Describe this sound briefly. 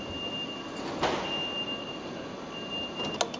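Steady hum and rumble of an electric-drive assembly line.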